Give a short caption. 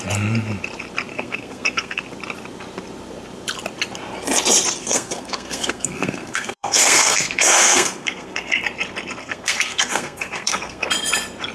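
Close-miked chewing and wet mouth smacking of soft soy-braised pork back ribs, coming in bursts.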